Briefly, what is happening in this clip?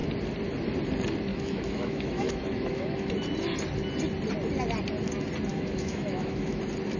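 Steady cabin noise of an Airbus A320-family jet's engines at taxi power, heard from inside the cabin.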